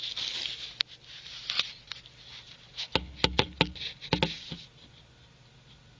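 Scuffling and scratching as a Taiwan beauty rat snake takes its prey, with a quick run of sharp knocks about three seconds in; it stops about four and a half seconds in.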